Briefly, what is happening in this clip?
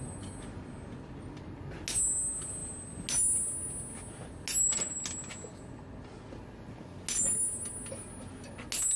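Hand hammer striking red-hot steel on an anvil, each blow leaving a high metallic ring.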